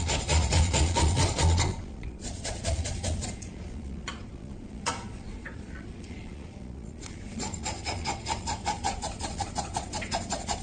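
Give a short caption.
Scales being scraped off a whole grouper with a blade.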